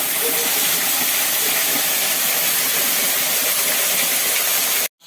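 Steady, loud rushing of a waterfall, an even full hiss. About four and a half seconds in it cuts off abruptly to a much quieter shallow stream with light footsteps on stones.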